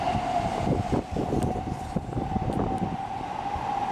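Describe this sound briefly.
JR Central N700A Shinkansen accelerating out of the station past the platform. Its traction-motor whine rises steadily in pitch as the train gathers speed, over a loud rumble of wheels on rail.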